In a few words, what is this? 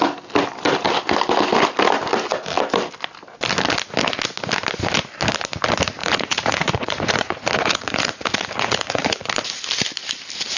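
packaging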